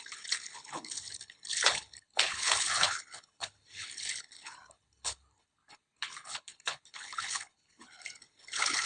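Clothes being washed by hand in a plastic tub of water: water splashing and dripping back into the tub in irregular bursts as wet cloth is squeezed and wrung out.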